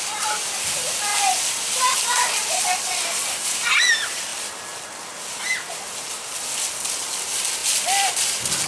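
Dry fallen leaves rustling and crunching as young children scoop them with plastic shovels and tramp through them. Short high calls and squeals from the children come over it, the loudest about three and a half seconds in.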